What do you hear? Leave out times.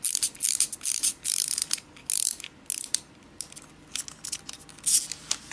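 Clicks and knocks of clear plastic dome packaging being handled.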